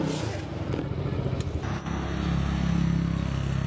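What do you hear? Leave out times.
Moped being ridden: its small engine runs steadily under wind and road noise.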